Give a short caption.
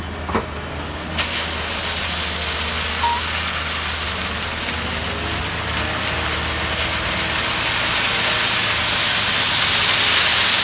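Scania three-axle hooklift truck's diesel engine running as it reverses.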